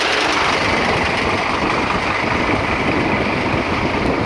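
Fire truck engine running steadily, under a loud, even rushing noise.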